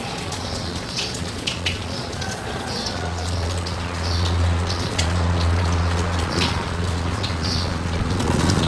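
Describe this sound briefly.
Bread squares spread with minced pork deep-frying in a wok of hot oil: a steady bubbling sizzle with scattered crackling pops.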